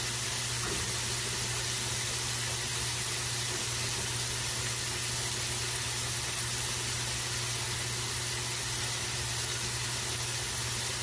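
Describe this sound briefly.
Ground beef patties sizzling steadily in hot olive oil in a large steel pot, over a constant low hum.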